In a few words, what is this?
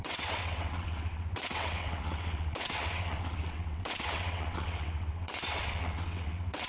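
gunshot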